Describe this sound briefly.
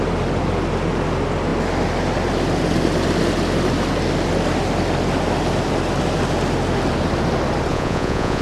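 Steady rush of a fast-flowing river pouring over boulders and small rapids.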